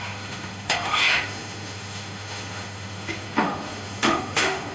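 Metal spatula scraping and striking on a flat steel dosa griddle: one scrape about a second in, then three short, sharp metallic clinks in the second half, over a steady low hum.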